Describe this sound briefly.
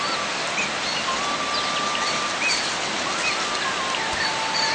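Outdoor ambience: a steady even hiss with scattered short bird chirps, and a slow wavering tone that steps up and down.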